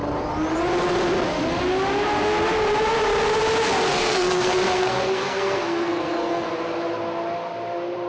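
Two drag-racing cars launching from the start line and accelerating hard down the strip. The engine pitch climbs and drops back at gear changes, about two seconds in and again near six seconds, and the sound fades toward the end as the cars run away.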